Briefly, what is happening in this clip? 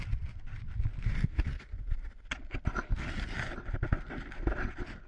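Handling noise from a GoPro action camera being picked up and moved about in the hand: irregular knocks, scrapes and rubbing against its case.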